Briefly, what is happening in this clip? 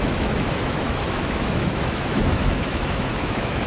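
Steady rain falling as an even hiss, with a deep low rumble of thunder swelling and easing underneath.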